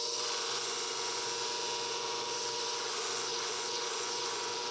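Steel beauty-shear blade being ground against the spinning disc of a flat-hone shear-sharpening machine: a steady hiss over the machine's motor hum, starting as the blade goes onto the disc. More metal is being taken off the edge to grind out a remaining nick.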